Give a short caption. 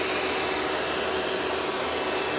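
Hoover Legacy WidePath upright vacuum with a direct-air motor, running steadily with its hose pulled out for tool use.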